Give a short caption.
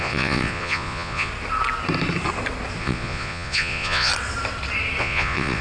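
A metal spoon scraping and tapping against a plastic food container as rice is scooped up, with irregular clicks and scrapes, and mouth sounds of chewing.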